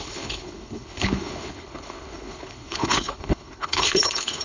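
Belongings being handled on a car seat: a canvas tote bag rustling and bumping, with small knocks. About four seconds in, keys start jingling on a lanyard as they are picked up.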